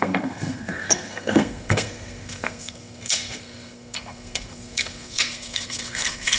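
Scattered light clicks and taps of hand tools and small steel gun parts being picked up and set down on a rubber workbench mat, with a sharper click about three seconds in. A faint steady hum comes in about halfway through.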